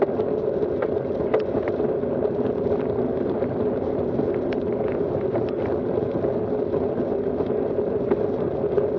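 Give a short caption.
Road bicycle rolling at speed on asphalt: a steady rush of wind over the microphone mixed with tyre noise, with a few sharp clicks now and then.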